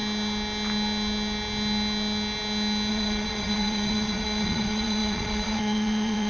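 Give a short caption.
Stepper motor driving a linear stage along its screw at a steady homing speed, giving an even, steady hum.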